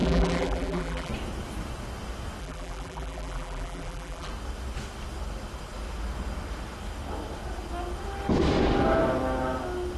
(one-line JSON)
{"title": "from/behind window, Mladinska, Maribor, Slovenia - pigeon, construction workers, auto and radio, me", "date": "2013-09-27 07:47:00", "description": "morning times, late september 2013", "latitude": "46.56", "longitude": "15.65", "altitude": "285", "timezone": "Europe/Ljubljana"}